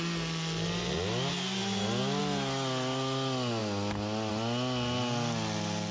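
Gas chainsaw cutting through firewood logs, its engine pitch sagging and rising over and over as the chain bites and frees. The sound fades near the end.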